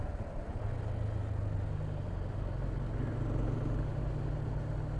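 Honda CB 300R's single-cylinder engine running at a steady cruise, under a steady rush of wind and road noise.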